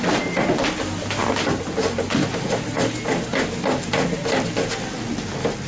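Hand screwdriver clicking and tapping as it drives a screw into the plastic front fender of a scooter, in short irregular clicks with one louder knock about two seconds in.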